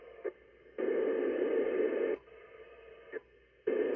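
Icom IC-9700 transceiver's speaker giving three bursts of FM receiver hiss, each a second or so long with short clicks between. This is the ISS voice repeater's downlink breaking the squelch with no voice on it, as stations key up during the pass.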